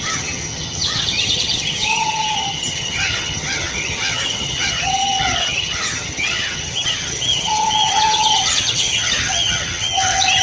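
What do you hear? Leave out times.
Outdoor nature soundscape: birds calling.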